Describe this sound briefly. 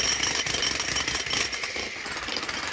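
Handheld demolition hammer (jackhammer) breaking concrete off a pile head with rapid, continuous hammering.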